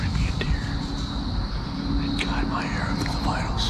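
A man whispering a prayer, faint, over a steady low background rumble.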